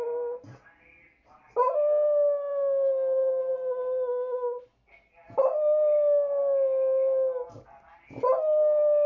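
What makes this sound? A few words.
dog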